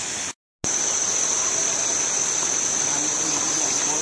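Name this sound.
insects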